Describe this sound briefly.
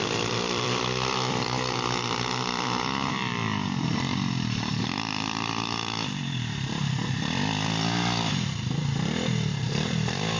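Small pit bike engine revving up and down over and over as the bike is ridden through loose sand.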